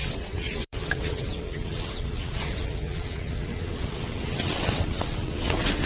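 Insects trilling in one steady high, finely pulsed note, over soft rustling of footsteps through grass. The sound cuts out for an instant about half a second in.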